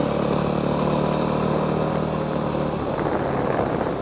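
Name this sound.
motorcycle engine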